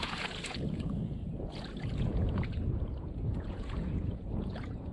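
Water splashing as a hooked fish thrashes at the surface beside a kayak: one strong splash lasting about a second at the start, then several shorter splashes. Under it runs a steady low wind rumble on the microphone.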